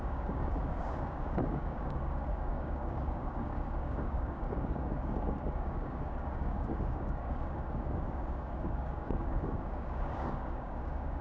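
Steady road noise inside a car cabin while driving at about 45 mph: a low, even rumble of tyres, engine and wind.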